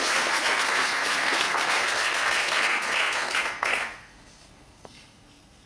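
Audience applauding: dense clapping that dies away about four seconds in.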